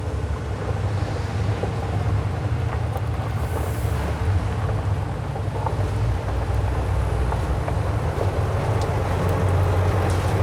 Tallinn, Kalamaja, seaplane hangar
heavy construction work at sea plane hangar